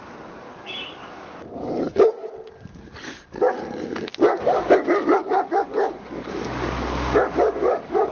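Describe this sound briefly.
A dog barking.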